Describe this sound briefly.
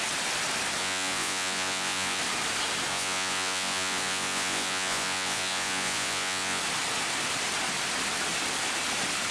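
Heavy hail and rain pelting a paved street, a steady, dense hiss of stones and water hitting the ground.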